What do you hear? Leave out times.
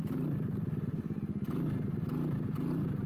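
Honda Navi's small single-cylinder engine running close by, its pitch rising and falling again and again as it is revved.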